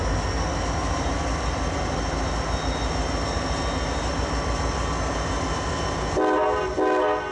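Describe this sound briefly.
Turbocharged EMD GP40 diesel locomotives throttling up to pull a freight train away from a stop.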